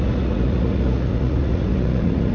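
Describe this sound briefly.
BMW R1250GS boxer-twin engine under way through an SC-Project SC1-R GT aftermarket exhaust, running at fairly steady revs with small rises and falls.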